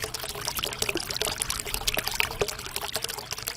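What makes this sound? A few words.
water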